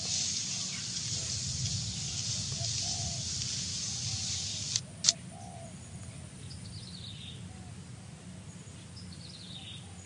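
Forest ambience: a steady high hiss that cuts off abruptly about halfway through, followed by a sharp click, then two short falling bird chirps a few seconds apart, all over a low steady rumble.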